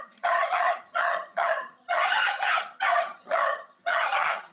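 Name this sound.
dog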